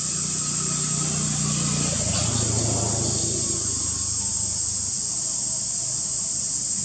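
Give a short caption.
Insects in the forest making a steady, high-pitched drone.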